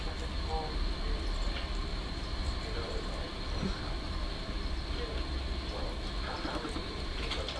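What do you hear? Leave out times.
Steady low room rumble and a faint steady high-pitched whine, with light clicks and rustles from hands handling ribbon and a hot glue gun, and faint murmured voice fragments.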